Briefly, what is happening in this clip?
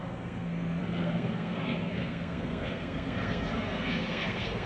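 ATR 72-500F twin-turboprop freighter, its Pratt & Whitney PW127 engines and propellers passing on arrival.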